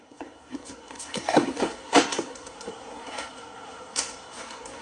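Glass bottles and drink cans knocking and clinking against each other and the plastic walls as they are packed by hand into a hard cooler. It is a run of irregular knocks, the loudest about two seconds in.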